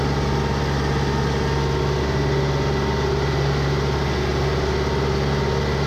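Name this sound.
tractor engine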